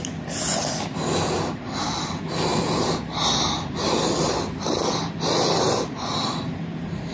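A person breathing heavily and fast, about ten ragged breaths in quick succession over a faint steady low hum.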